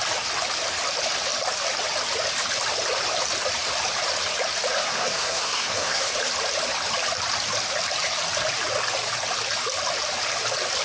Soundscapes > Nature
Small Stream in a Forest